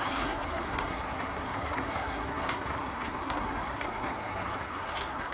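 A steady, faint trickling hiss like running water, with a few light clicks and taps as the floating plastic toy ship is touched and rocked by hand.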